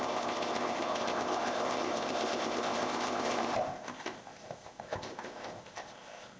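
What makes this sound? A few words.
sewing machine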